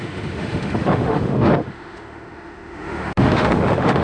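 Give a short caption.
Wind buffeting a phone's microphone on a moving motorcycle, with the rumble of the ride underneath.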